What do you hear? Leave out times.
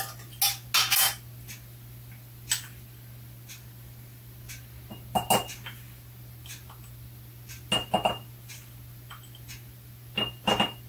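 A metal measuring spoon clinking and tapping against a small glass jar as spice is spooned in: a dozen or so short, light clinks, some ringing briefly, in loose clusters.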